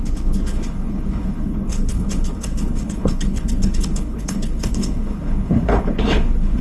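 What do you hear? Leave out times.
Grooming scissors snipping through a dog's coat in two runs of quick snips.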